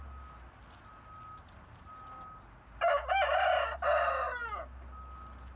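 A Hint rooster, an Asil-type game breed, crows once about three seconds in: a loud crow of about two seconds with a brief break in the middle, falling in pitch at the end.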